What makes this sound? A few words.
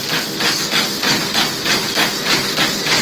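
treadmill footsteps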